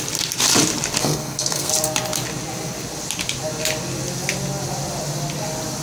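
Plastic instant-noodle packet crinkling and rustling as the noodle block is tipped out of it into a pot of water, with a quick run of crackles and clicks over the first two seconds or so, then a few single ticks. A low steady hum runs underneath.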